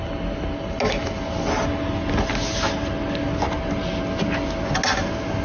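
Dematron DM-9820 industrial keyhole buttonhole machine with a faint steady hum and two sharp mechanical clicks about four seconds apart; the first click is the loudest.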